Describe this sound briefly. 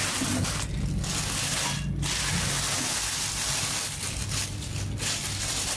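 Running tap water and hands rubbing an old hen's carcass as it is washed.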